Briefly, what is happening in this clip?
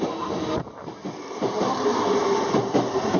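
Meitetsu 3100 and 1700 series electric train arriving alongside the platform: wheels clacking over rail joints in a repeated rhythm, with a steady whine running underneath.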